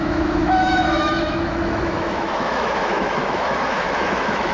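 A train rolling along the rails with a steady rumble. A held low tone runs through the first couple of seconds, with brief higher tones about a second in.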